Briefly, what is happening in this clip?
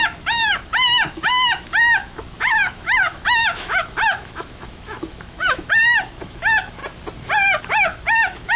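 Three-day-old Rat Terrier–Chihuahua cross puppies squeaking and whimpering while they nurse.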